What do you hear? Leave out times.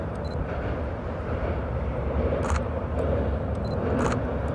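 Tarumi Railway Hi-Mo 295 diesel railcar crossing a steel truss river bridge, its rumble growing steadily louder as it approaches. Sharp wheel clicks over the rail joints come more and more often.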